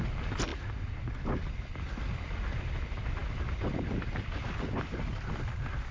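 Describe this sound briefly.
Wind buffeting the microphone of a camera riding fast along a dirt trail, with a steady low rumble and frequent short knocks and rattles from the bumpy ground and brush.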